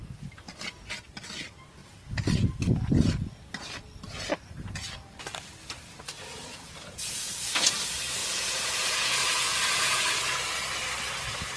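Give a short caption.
A metal spoon scrapes and taps round an iron karahi while onions and spices fry in hot oil.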